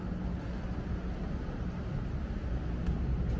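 A steady low mechanical hum and rumble, with a constant drone under a wash of noise and a couple of faint clicks.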